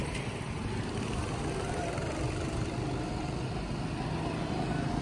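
Go-kart engines running steadily as karts drive past on the track.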